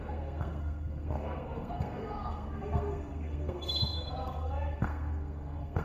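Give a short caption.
Players' voices calling out on a basketball court.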